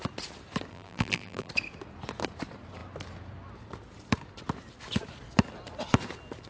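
Basketball dribbled on an outdoor court: sharp, irregular bounces, several a second at first, then slower and more evenly spaced after about four seconds.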